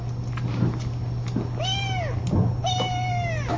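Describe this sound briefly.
A kitten meowing again and again.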